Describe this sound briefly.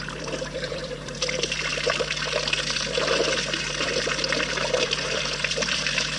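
African elephant drinking: water trickling and splashing as it pours from the trunk into the mouth and spills back into the pool.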